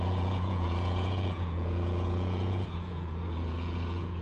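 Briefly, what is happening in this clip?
Case IH Magnum 7240's six-cylinder diesel engine working under load, pulling a big square baler.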